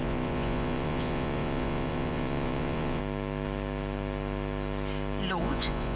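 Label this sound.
mains hum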